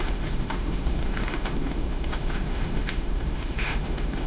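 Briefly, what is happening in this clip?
A fork scooping food out of a thin aluminium foil tray: the foil crinkles and the fork scrapes and clicks against it in scattered, irregular strokes.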